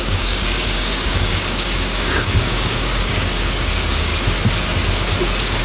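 Steady rushing hiss of running water, starting abruptly.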